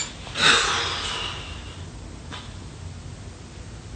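A sharp tap, then a man's short breathy exhale that fades over about a second.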